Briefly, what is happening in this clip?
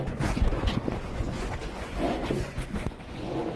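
A heavy nylon tactical backpack being handled on a table: fabric rustling and scraping, with irregular knocks and clicks from straps and buckles as the pack is lifted and turned over.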